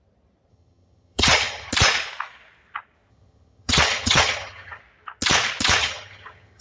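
Bear Creek AR-15-style semi-automatic .22 LR rifle firing eight shots in four quick pairs, the two shots of each pair less than half a second apart, each with a brief ringing tail.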